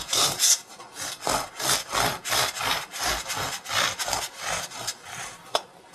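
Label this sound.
bread knife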